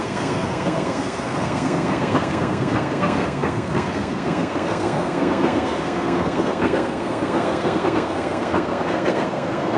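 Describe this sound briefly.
Cabin running noise of a JR 201 series commuter train under way: a steady rumble of wheels on rail, with clickety-clack as the wheels cross rail joints.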